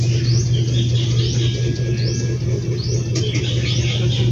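A bird calling over and over in short rising chirps, about two a second, over a steady low hum.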